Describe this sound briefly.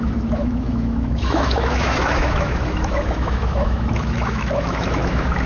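Water ambience.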